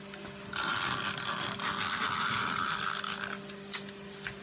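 Paper sheet being rubbed and pressed against a cutting mat by hand and tool, a scratchy rubbing lasting about three seconds, followed by two light taps. A faint steady electrical hum sits underneath.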